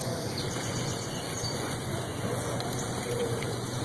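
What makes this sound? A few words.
outdoor ambience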